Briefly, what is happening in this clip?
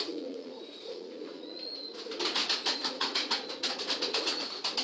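A flock of domestic desi high-flying pigeons cooing continuously in their loft, with thin high chirps over the top. Bursts of wing flapping come and go.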